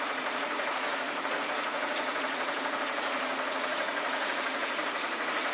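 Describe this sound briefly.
Steady mechanical din of a shallot sorting line running: the conveyor belt and roller bed turning, with a constant hum under it.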